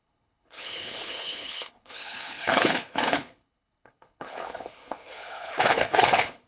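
A cordless drill runs steadily for about a second, boring a pilot hole in plywood. Then a Makita 18V cordless impact driver runs in two bursts, hammering screws home into the plywood blocks.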